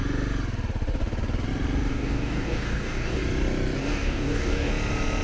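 Motorcycle engine running as the bike rides along, its pitch shifting a little with the throttle.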